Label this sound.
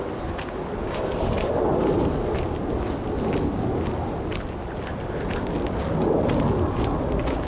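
wind noise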